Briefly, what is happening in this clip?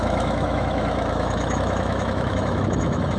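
Massey Ferguson 1035 tractor's three-cylinder diesel engine running steadily under load as it pulls a spring-tine cultivator through the soil.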